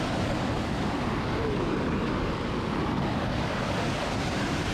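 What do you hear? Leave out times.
A tall waterfall's falling water making a steady, loud rushing noise.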